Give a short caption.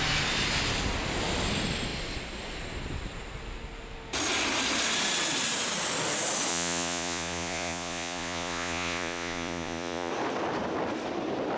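Jet airliner engines running loud at close range as aircraft pass low overhead.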